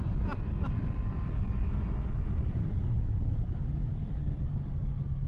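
Yamaha FJR1300 ES's 1300cc inline-four, fitted with a Two Brothers exhaust, cruising at a steady highway speed, its engine drone mixed with wind and road rumble; the engine note holds steady from about halfway through.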